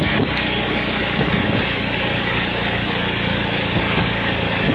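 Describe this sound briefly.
A vehicle's engine running steadily with road noise, heard from on board while it drives along a highway.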